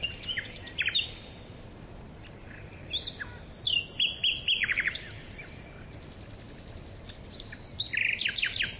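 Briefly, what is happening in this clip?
Songbird singing.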